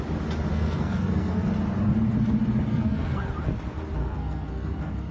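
Jeep Grand Cherokee engine running under load as it climbs a steep sandy slope on a recovery strap, revving up about one and a half seconds in. Wind on the microphone.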